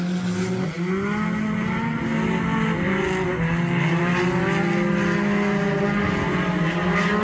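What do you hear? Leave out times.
A pack of front-wheel-drive four-cylinder race cars running together. Several engines sound at once, their pitches rising and falling as the drivers lift and get back on the throttle.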